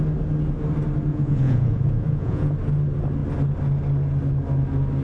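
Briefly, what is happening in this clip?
Truck engine running steadily while driving, heard from inside the cab with road noise.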